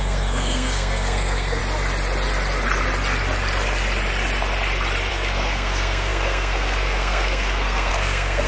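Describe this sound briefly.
Tourist boat under way: a steady low motor hum with water splashing and running along the hull.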